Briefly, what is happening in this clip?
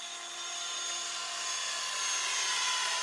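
Radio-controlled model helicopter in flight.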